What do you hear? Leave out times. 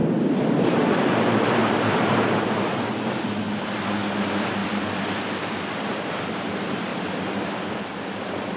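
Lockheed C-130J Hercules turboprops running as the aircraft rolls past on a dirt strip: a broad rushing roar over a steady low hum.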